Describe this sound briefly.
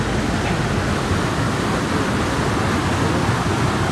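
Fountain jets splashing down into their basin: a steady rush of falling water that grows a little louder as it goes on.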